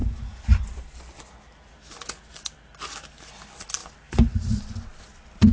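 Gloved hands handling trading cards and plastic pack wrappers on a table: faint rustling and crinkling with small clicks, and a few dull thumps, the loudest about five seconds in.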